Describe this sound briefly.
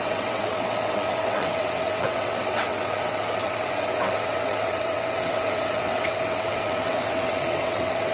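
Vacuum cleaner running steadily with a high motor whine, sucking down feathers and the shredded fabric of a down jacket through its hose.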